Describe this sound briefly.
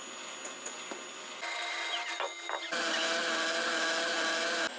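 Steady workshop machine hum that changes abruptly several times.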